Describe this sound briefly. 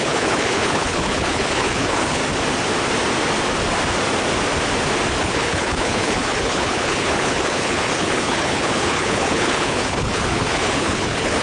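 Steady rush of a rain-swollen creek pouring over a dam and through whitewater rapids.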